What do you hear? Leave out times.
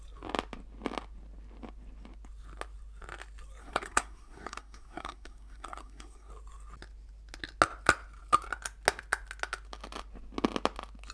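Close-up crunching and chewing of dry blue Ural clay: crisp, sharp crunches at each bite and chew.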